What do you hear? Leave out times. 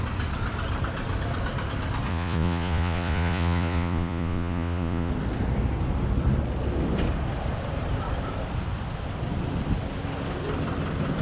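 Steady low rumble of vehicle engines and traffic.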